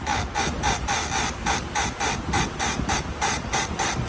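A file rasping across chainsaw chain teeth in quick even strokes, about four a second, stopping shortly before the end: the chain being sharpened.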